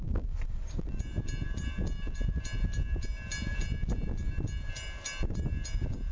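Railroad grade-crossing bell ringing with rapid, even strokes, starting about half a second in, while the crossing lights flash and the gate arm rises as the crossing clears after the train. A low rumble of wind on the microphone runs underneath.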